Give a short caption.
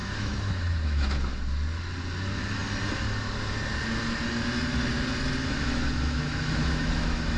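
Ski-Doo snowmobile engine running under way, heard from the rider's seat. It drones steadily.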